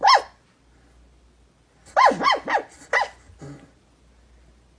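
Australian cattle dog (blue heeler) puppy whimpering and yipping in its sleep as it dreams: one short high whimper, then about two seconds later a quick run of four more, each rising and falling in pitch, and a faint low one after them.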